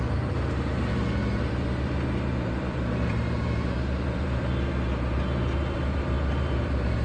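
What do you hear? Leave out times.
Sumitomo HA60C asphalt paver's diesel engine running steadily close by, its pitch shifting slightly now and then.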